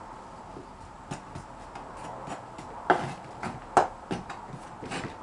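A metal hand tool scraping and prying packed casting sand out of a wooden flask around a freshly poured aluminium casting. It makes a series of short scrapes and knocks, few at first, then louder and more frequent from about halfway, in a quick run near the end.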